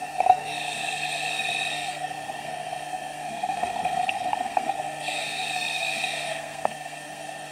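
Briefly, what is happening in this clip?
Scuba diver breathing through a regulator underwater.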